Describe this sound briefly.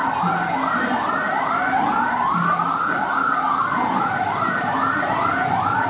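Fire siren sounding without a break.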